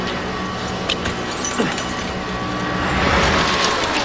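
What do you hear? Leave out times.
Scattered small metallic clicks and clinks from climbing-harness clips, over a low steady hum.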